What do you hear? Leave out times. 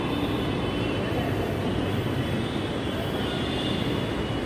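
Metro train running noise.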